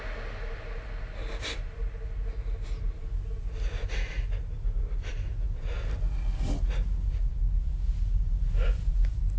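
A young man's soft, shaky breaths and sniffs while crying, a few short ones scattered through, over a low steady hum that slowly grows louder.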